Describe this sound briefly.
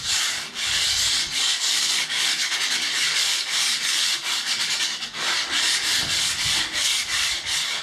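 Hand sanding of a painted wooden mold, sandpaper rubbed in quick back-and-forth strokes to knock little bits off the dried paint.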